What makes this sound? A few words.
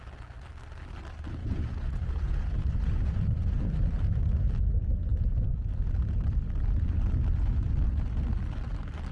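rain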